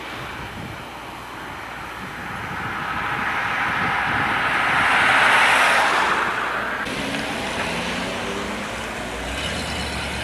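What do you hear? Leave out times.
Road traffic.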